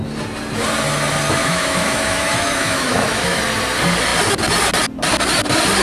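Power drill spinning a fan-blade mixing paddle in a cup of liquid silicone rubber, mixing the base. It starts about a second in and runs steadily, cuts out briefly twice near the end, then stops.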